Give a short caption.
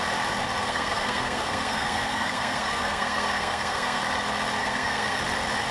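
Quarter midget race car's single-cylinder engine running hard at a steady speed, heard close up from a camera mounted on the car: a loud continuous drone that barely changes pitch through the laps.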